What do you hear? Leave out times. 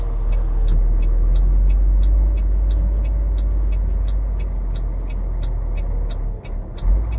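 Heavy truck's diesel engine running with a steady low rumble, heard from inside the cab.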